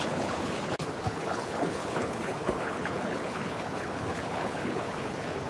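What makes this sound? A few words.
river water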